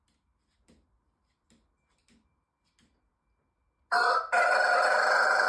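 Rooster crowing loudly, starting about four seconds in: a short first note, a brief break, then a long held call. A few faint ticks come before it.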